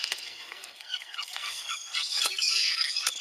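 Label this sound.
gull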